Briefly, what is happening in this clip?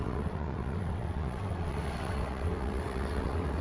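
Steady road traffic noise from a highway.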